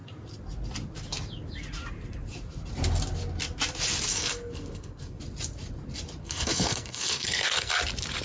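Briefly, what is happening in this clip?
Fresh green corn husks being torn off the ears by hand: a series of short ripping and crinkling sounds, some loud, with quieter rustling of husk and silk between them.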